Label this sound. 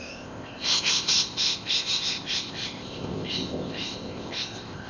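bird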